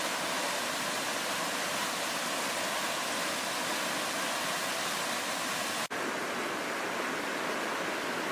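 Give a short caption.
Waterfall cascading down rock ledges: a steady rush of falling water.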